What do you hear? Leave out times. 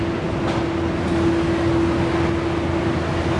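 A Kawasaki ZR-7S's air-cooled inline-four engine running steadily at idle, with a steady hum above the rumble.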